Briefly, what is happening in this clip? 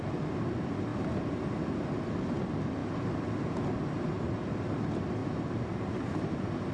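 Blizzard wind rushing steadily, with a deep rumble from wind buffeting the microphone.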